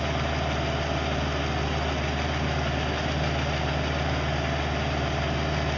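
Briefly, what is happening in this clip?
Tractor engine running steadily at a constant speed, with no change in pitch, as it powers a mounted brush trimmer.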